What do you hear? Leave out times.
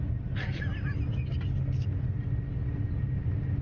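Steady low rumble and hum of a moving Eurostar train, heard from inside the passenger carriage.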